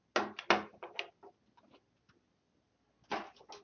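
Plastic reacher grabber tool clicking as its trigger is squeezed and released and the jaws open and close. There is a quick cluster of clicks in the first second and a few more near the end.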